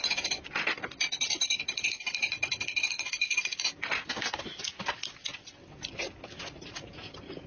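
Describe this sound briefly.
Chopsticks clicking and tapping on ceramic plates while someone eats.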